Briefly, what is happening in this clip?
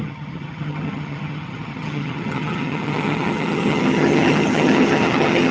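A passenger train hauled by an Alsthom diesel-electric locomotive passes close by over the points of a passing loop, its locomotive and carriage wheels clattering over the switch and rail joints.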